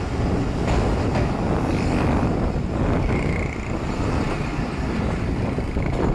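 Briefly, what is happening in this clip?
Passenger train running at speed, heard from an open coach doorway: a loud, steady rumble of the coaches' wheels on the rails.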